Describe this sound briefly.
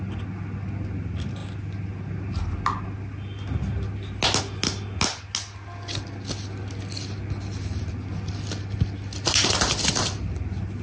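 Candy and toy packaging being opened by hand: plastic and foil wrappers tearing and crinkling in several bursts.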